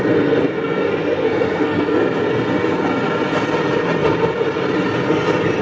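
Double-stack container freight train passing close by: a steady, loud rolling noise from the wheels of the container cars on the rails.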